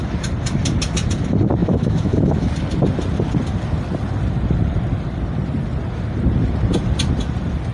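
Steady low rumble of boat and ship engines on open water, with wind buffeting the microphone in gusts. A few sharp clicks come about half a second in and again near the end.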